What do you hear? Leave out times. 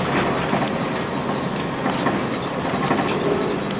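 Ride noise inside a 2002 Blue Bird CS transit bus: its Cummins ISC six-cylinder diesel running under a steady hum of road noise, with constant small rattles and clicks from the body and fittings.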